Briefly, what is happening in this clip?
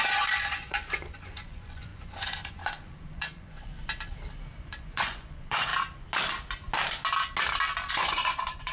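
Hammer blows on an empty aerosol spray paint can on concrete: a string of irregular metallic clanks and clinks as the can is crushed.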